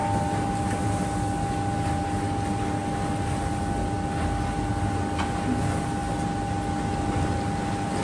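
The 0.5 m3 pan mixer of a mobile concrete batching plant running and discharging wet concrete. It makes a steady mechanical rumble with a constant whine over it and a few faint ticks.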